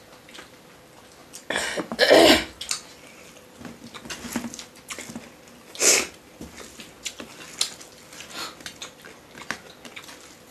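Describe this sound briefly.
Close-up eating sounds.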